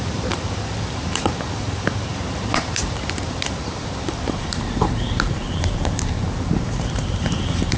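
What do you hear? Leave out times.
Irregular sharp clicks and knocks of hands-on camp work.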